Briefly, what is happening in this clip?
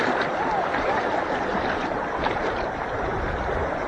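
Running water from a small inlet creek: a steady rushing hiss.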